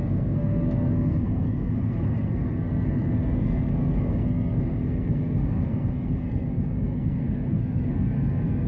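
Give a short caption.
Airliner's engines at takeoff power, heard from inside the cabin during the takeoff run and climb-out: a loud, steady rumble with a drone of several steady tones over it.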